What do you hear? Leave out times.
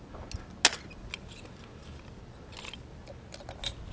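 Scattered clicks and knocks of hand tools being handled during layout work.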